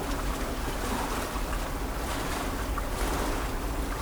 Soundscapes > Nature
A morning recording at Delph Reservoir, Bolton. Recording taken from Reservoir bank on the walkway. Tascam DR-05X. Stereo. 96Khs.
field-recording, lapping, reservoir, water, wind